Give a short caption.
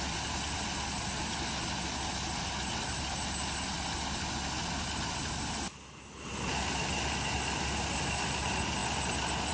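Belt-driven McCormick-Deering threshing machine running steadily while being fed sheaves of grain, a dense mechanical din of its working parts.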